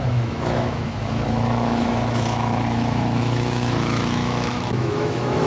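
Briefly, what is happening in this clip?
Dirt late model race car engine running laps on the dirt oval, its note swelling and fading as it goes around the track.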